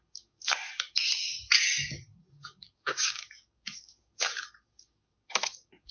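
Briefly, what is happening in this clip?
Hands working sticky slime: wet crackles and sharp clicks, in two busy runs with scattered single clicks between them.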